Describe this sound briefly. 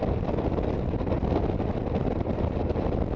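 Steady wind rushing over the microphone while riding, with the Aprilia Sportcity Cube 250 scooter's single-cylinder engine running underneath.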